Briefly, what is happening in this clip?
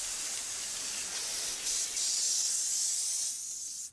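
Water hose spraying onto a fiberglass boat hull, rinsing off soap suds.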